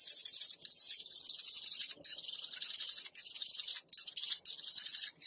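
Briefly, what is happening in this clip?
Steel file rasping across a meat cleaver's steel blade in repeated strokes.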